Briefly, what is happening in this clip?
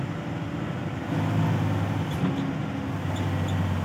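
A vehicle driving over a rough gravel and dirt road, heard from inside: a low engine drone that swells and fades over steady tyre and road noise, with scattered clicks and knocks from the jolting over stones.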